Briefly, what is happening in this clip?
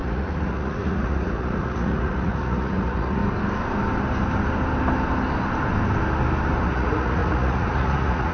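MTR M-train electric multiple unit pulling out of a station, heard from inside the car: steady running and rail noise with a motor whine that climbs in pitch as the train picks up speed.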